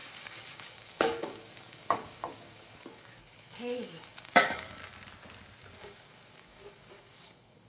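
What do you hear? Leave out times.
Kimchi pancake (kimchijeon) sizzling in oil in a frying pan, with scattered sharp crunchy crackles; the crunchy sound means the pancake is fried very crunchy.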